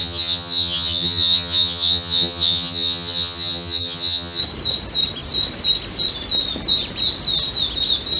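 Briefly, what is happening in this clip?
Ducklings peeping.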